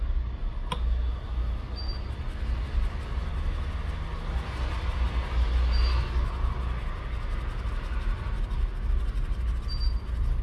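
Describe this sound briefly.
Steady low rumble throughout.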